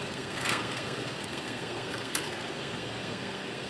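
Steady whooshing hum of a running air handling unit. Over it, a short rustle of wires being handled comes about half a second in, and a single sharp click follows a little past the middle.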